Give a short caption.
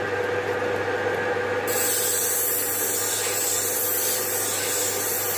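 A motor-driven sharpening wheel (saan) runs with a steady hum.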